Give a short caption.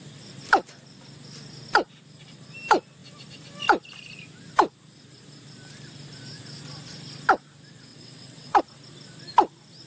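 Watercock calling: a run of short, sharp notes that each drop in pitch.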